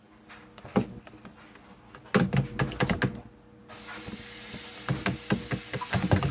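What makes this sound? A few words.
spoon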